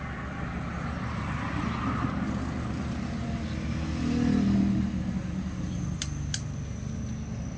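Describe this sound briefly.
Road traffic.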